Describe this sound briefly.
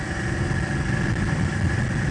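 Yamaha two-stroke outboard motor driving the boat along, running steadily.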